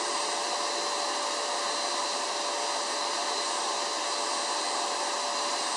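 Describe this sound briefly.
White vacuum cleaner running steadily, a steady whine over the rush of air as its nozzle sucks at sheets and comforters.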